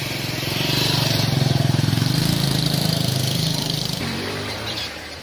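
A motor vehicle's engine running as it passes, growing louder for about two seconds and then fading away.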